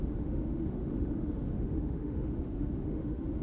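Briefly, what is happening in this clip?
Steady low rumble of a car driving at highway speed, heard from inside the cabin.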